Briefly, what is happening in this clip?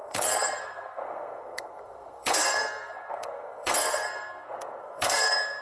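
Taurus TX22 .22 LR pistol fired unsuppressed.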